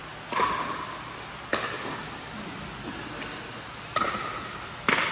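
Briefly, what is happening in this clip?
Pickleball rally: about seven sharp pops of the plastic ball coming off paddles, at uneven intervals, each with a short ringing echo from the large indoor hall.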